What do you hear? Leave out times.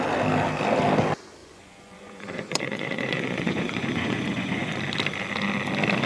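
Tri-ang model railway locomotives running on track: a steady electric motor whine with wheel and rail rumble.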